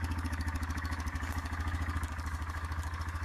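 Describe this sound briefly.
Yamaha Kodiak 450 quad's single-cylinder four-stroke engine running steadily.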